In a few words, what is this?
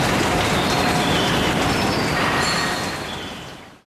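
ambient noise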